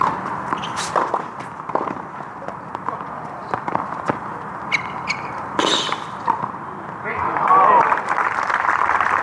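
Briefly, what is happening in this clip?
Tennis ball struck by rackets and bouncing on a hard court, as a run of sharp separate hits.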